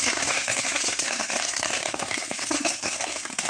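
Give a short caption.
Brush fire burning through dry grass and vegetation, crackling with a dense, steady run of sharp pops.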